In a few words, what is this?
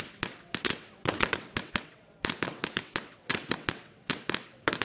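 firecrackers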